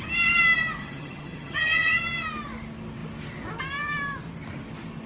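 A domestic cat meowing three times in about four seconds, each call under a second long and arching up and down in pitch.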